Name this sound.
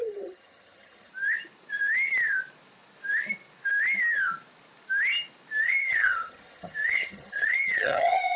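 dog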